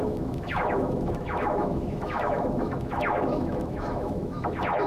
Visé, Belgium - Bridge cable
There's very much wind this morning. A cable of the bridge makes some strange sounds. I tried a recording but it was difficult with the wind pushing me, and I was alone. As it's an interesting place, I will come back with friends in aim to record this good bridge during a tempest. Friends will help me with a big plank, protecting microphones from the wind.
20 January 2018, 10:30